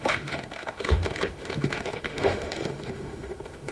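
Pokémon trading cards being pulled from a foil booster-pack wrapper and flicked through by hand: crinkling foil and a string of soft, irregular card clicks.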